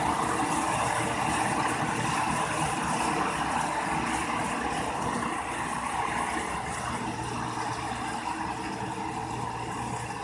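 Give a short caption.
Ford 5880 tractor engine running steadily under load while driving a straw chopper, whose chopping and blowing of straw adds a dense rushing noise over the engine hum.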